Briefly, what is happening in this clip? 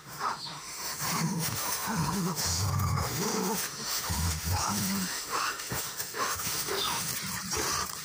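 Adult Rottweiler and Rottweiler puppy tugging on a chew toy in play, with panting and several spells of low growling.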